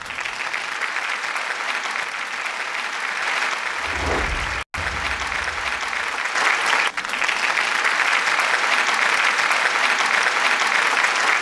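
Applause: a steady wash of many hands clapping, with a brief break about four and a half seconds in. It cuts off suddenly near the end.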